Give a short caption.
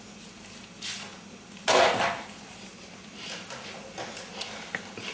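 Scattered knocks and thuds of a barefoot performer moving about on a stage floor.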